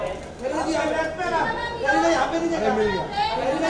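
Crowd chatter: several people talking over one another.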